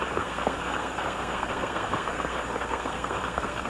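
Studio audience applauding, a steady dense clatter of many hands clapping.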